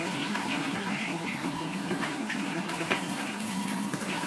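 Pieces of beef and lamb deep-frying in a wok of hot oil, a steady sizzling rush with scattered crackles and one sharper crack about three seconds in.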